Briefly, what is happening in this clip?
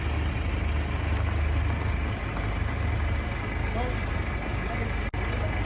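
Forklift engine running steadily under load as it moves a heavy machine into a truck bed.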